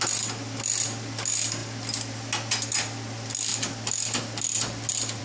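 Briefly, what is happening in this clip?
Hand ratchet clicking in short strokes while tightening the bolts that hold a slide-hammer adapter plate to a rear wheel hub.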